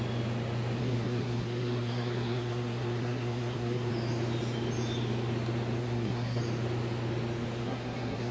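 Siamese cat purring steadily close up while being stroked, a low continuous rumble.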